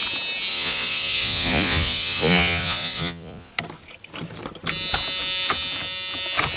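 Steady electrical buzzing from inside a 1995 Dodge Dakota's cab after its battery is reconnected following an ignition switch replacement. The buzz cuts out about halfway through, then resumes with a few light clicks.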